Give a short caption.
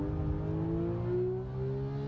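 Porsche 991 GT3's 3.8-litre naturally aspirated flat-six with an Akrapovič exhaust, heard from inside the cabin at track pace.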